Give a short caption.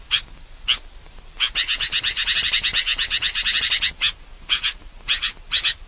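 Sooty-headed bulbul (kutilang) giving rowdy calls.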